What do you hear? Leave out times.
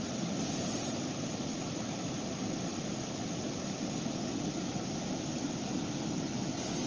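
Floodwater from an overflowing lake rushing over its overflow weir and tumbling down the spillway.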